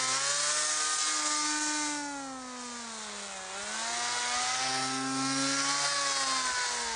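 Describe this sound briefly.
Electric motor and propeller of an RC paramotor in flight.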